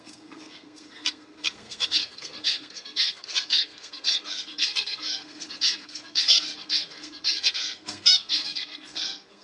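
Male zebra finch chirping in a fast run of short calls, starting about half a second in, busiest and loudest in the middle, and stopping shortly before the end.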